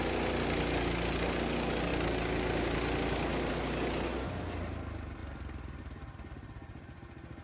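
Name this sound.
sawmill engine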